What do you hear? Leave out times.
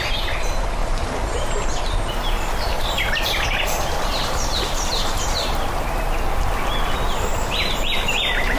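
Several wild birds singing and calling, with short chirps and a few rapid trills.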